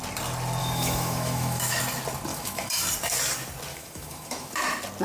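Slotted ladle stirring thick beef curry in a pressure cooker pot, scraping and knocking against the metal side from about three seconds in. A low steady hum runs through the first two seconds.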